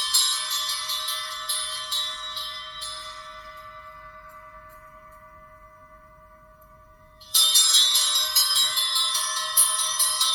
Sound effects > Other
handbell with multiple tongues, gives off a delicate multe-layered sound
bell, chime, tingle, ring